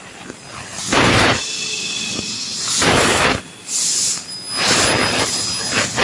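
Fiber laser cutting machine cutting round holes in sheet steel, hissing in separate bursts, about four in a row, with a longer burst near the end.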